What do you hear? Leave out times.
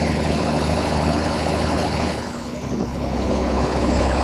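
International 9900i truck's diesel engine pulling steadily through the gears, heard from inside the cab, with a high turbo whistle.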